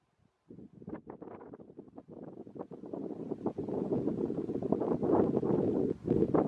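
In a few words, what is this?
wind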